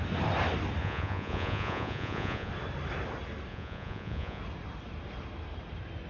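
Jet engine noise from a Boeing 737 freighter just after touchdown on the runway, loudest about half a second in and easing off slowly as the aircraft rolls away.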